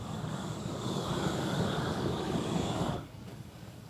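Pressure washer spraying water, a loud rushing hiss with a steady high whine, cutting off suddenly about three seconds in.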